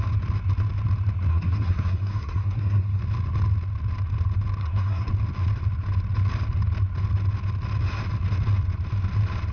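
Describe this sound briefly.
Harley-Davidson FLHT's air-cooled V-twin engine running at highway speed with wind rush, heard from the rider's seat.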